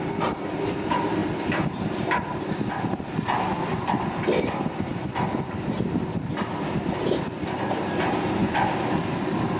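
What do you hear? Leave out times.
Ship engines running with a steady low drone, with frequent light clicks and rattles throughout.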